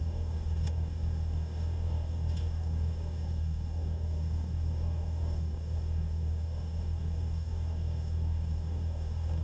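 Car engine idling, heard from inside the cabin as a steady low hum, with a few faint clicks and a short burst of rattling and clicking near the end.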